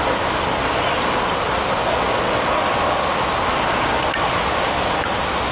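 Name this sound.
ambient noise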